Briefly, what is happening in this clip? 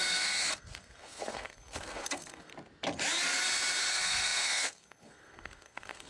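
Bosch GSR 14.4-2 cordless drill/driver running in short bursts to take out the screws holding a cover.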